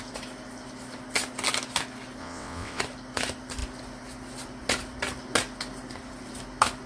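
A deck of tarot cards being shuffled by hand: a dozen or so short, irregular riffles and snaps of the cards.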